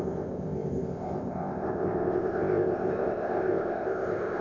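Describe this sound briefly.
Supercharged 5.4-litre V8 of a 2004 Ford SVT Lightning, tuned to 593 hp, making a full-throttle pull on a chassis dynamometer.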